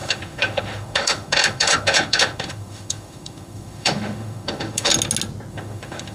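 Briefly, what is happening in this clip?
Socket ratchet clicking in quick bursts as the engine block's coolant drain plug is screwed back in after draining.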